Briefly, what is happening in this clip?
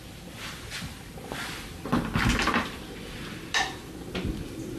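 Sharp double click of a wall rocker light switch being pressed.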